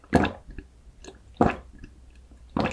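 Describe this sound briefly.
Close-miked gulping of a drink straight from a glass pitcher.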